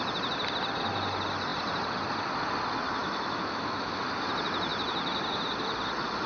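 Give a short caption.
Jungle crow (Corvus macrorhynchos) calling.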